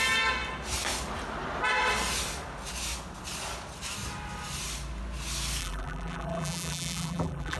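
Long-handled soft broom sweeping a tiled yard: a bristle swish on the tiles about once a second. In the first two seconds two short pitched tones sound over it, and from about halfway a low engine hum comes in underneath.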